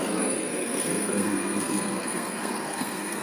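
Low, steady outdoor background noise with a faint, continuous high-pitched whine running through it.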